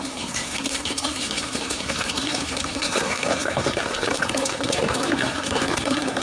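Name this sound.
pouring water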